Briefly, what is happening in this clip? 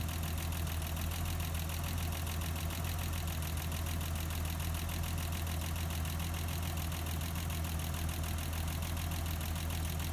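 1989 BMW 325i's M20B25 inline-six engine idling steadily.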